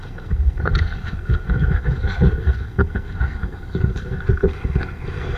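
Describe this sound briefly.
Leaves and brush rustling and scraping against a body-worn camera as it pushes through dense undergrowth.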